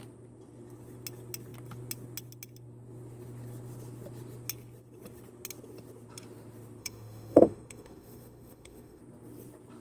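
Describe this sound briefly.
Paper towel rubbing and scraping inside a clear plastic water filter housing.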